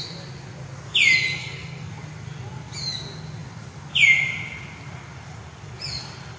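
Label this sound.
bird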